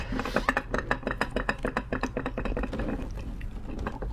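Close-miked wet chewing of rubbery sea snail meat: a rapid, irregular run of small moist clicks and squelches.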